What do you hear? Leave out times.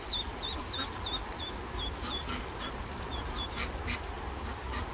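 Eastern spot-billed duckling peeping.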